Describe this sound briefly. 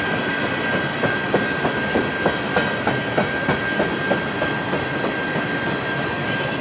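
Freight train of tank cars rolling past at close range.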